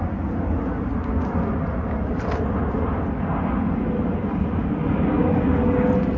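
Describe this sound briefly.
Jet airliner flying low overhead.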